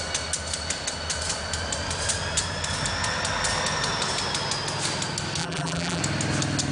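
Pan Am Railways diesel locomotives running along the track. Their engines drone steadily under a quick run of wheel clicks and a thin high squeal that rises and falls. The engine sound swells louder near the end.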